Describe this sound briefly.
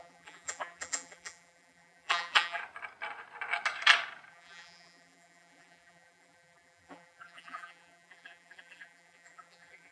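Glass clinks and knocks as a glass graduated cylinder and amber glass bottles are handled and set down on a ceramic plate.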